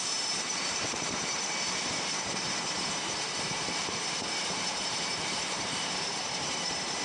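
F/A-18 Hornet jet engines running on a carrier flight deck: a steady high whine of several held tones over a constant rushing roar.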